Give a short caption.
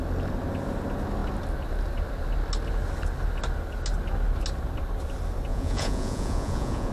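Car interior noise while driving in slow traffic: a steady low engine and road rumble with scattered sharp clicks.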